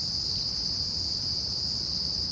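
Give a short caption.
Crickets and other insects chirring in a steady, high-pitched chorus without a break.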